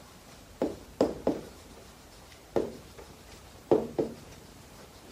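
Stylus tapping and knocking against the glass of a Prowise interactive touchscreen while handwriting is written on it: about six faint, short knocks at irregular spacing.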